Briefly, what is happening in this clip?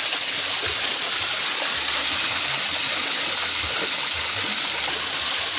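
Steady, unbroken rushing of flowing river water.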